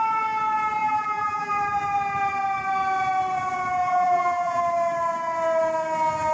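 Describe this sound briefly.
Fire engine siren, just wound up, slowly falling in pitch throughout as it winds down: one long wail with a stack of overtones, from a fire engine running with lights and siren to an emergency call.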